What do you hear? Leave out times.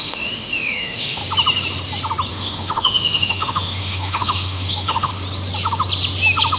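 Several wild birds calling and singing at once over a steady high buzz.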